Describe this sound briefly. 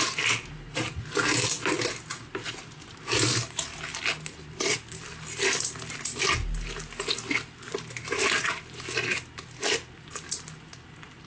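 Hands pressing and kneading a sticky green glitter slime mixed with small foam beads: irregular crackling and popping as the slime pulls apart and squashes down, with a few louder pops.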